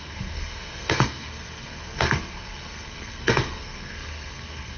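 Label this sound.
computer mouse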